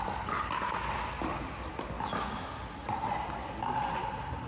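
Pickleball paddles hitting a hollow plastic ball during a rally, a quick irregular run of sharp pops, each ringing briefly in a reverberant indoor hall.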